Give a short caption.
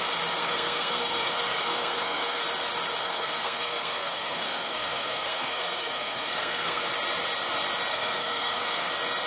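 LowRider 3 CNC router milling a 6061 aluminium plate with a small end mill: the spindle runs with a steady high-pitched whine over the constant noise of the cut.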